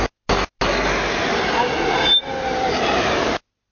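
Outdoor street background noise with indistinct voices, cut off abruptly into silence several times and ending a little before the end.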